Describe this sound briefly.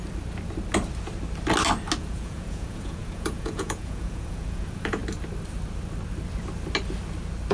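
Chainsaw parts and hand tools being handled during reassembly.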